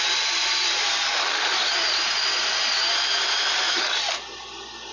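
Cordless drill boring a hole through a plastic engine oil pan. It runs with a steady, slightly wavering whine, then cuts off suddenly about four seconds in once the hole is through.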